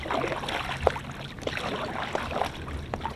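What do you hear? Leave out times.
Paddle strokes in water beside a small inflatable vinyl raft: irregular splashes and drips as the blade dips and lifts.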